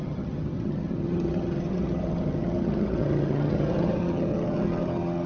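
Car engine accelerating hard as traffic clears, its pitch rising, dropping back and rising again several times as it shifts up through the gears.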